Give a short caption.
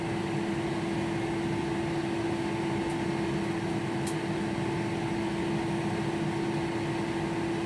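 Airliner cabin noise on the ground with the engines idling: a steady drone with a constant low hum and a fainter higher steady tone, unchanging throughout.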